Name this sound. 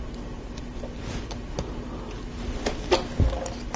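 LEGO bricks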